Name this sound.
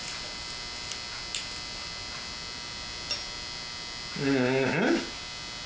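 mains hum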